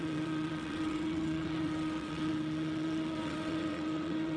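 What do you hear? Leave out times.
A Scag Windstorm stand-on leaf blower and a backpack leaf blower running together at full power, a steady engine-and-fan drone that holds the same pitch throughout.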